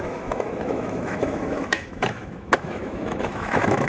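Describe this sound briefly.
Skateboard wheels rolling on smooth concrete, the noise swelling and fading as the board speeds up and slows, with several sharp clacks of the board popping and landing.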